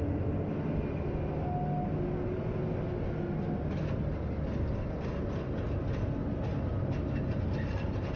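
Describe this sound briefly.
John Deere 9RX 640 track tractor's Cummins QSX15 diesel engine running steadily while pulling tillage, with the hitched Case IH 330 Tru Tandem Turbo vertical tillage tool and rolling harrow rattling and clanking behind it, full of sharp clicks.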